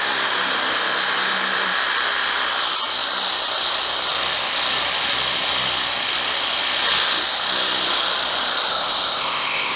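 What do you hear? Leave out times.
Draper D20 cordless portable pressure washer running: its battery-powered pump gives a steady high whine. A thin jet of water hisses against a car's bodywork, and the hiss shifts as the jet moves.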